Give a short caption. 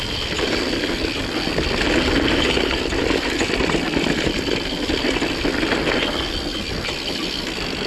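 Mountain bike riding down a dirt singletrack, with tyre noise and wind rush heard from a rider-mounted camera. A steady rushing sound with a low rumble, broken by a few short knocks from the bike over the trail.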